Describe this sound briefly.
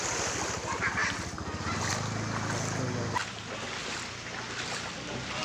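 Wading through shin-deep floodwater: water sloshing and splashing with each step, with wind buffeting the microphone.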